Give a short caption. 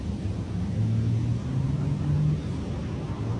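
Low steady rumble with a hum that steps up and down in pitch a few times.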